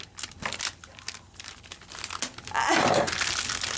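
Product packaging being handled and pulled open: crinkling and rustling with scattered sharp clicks, loudest about three seconds in.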